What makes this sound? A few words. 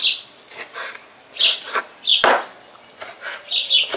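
bird, knife chopping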